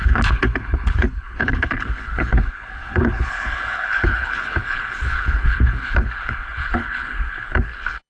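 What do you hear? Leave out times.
Ice hockey skates scraping and carving on the ice, with sharp clacks of sticks and puck, heard close up through a goalie's mask-mounted camera, which adds a low rumble of movement.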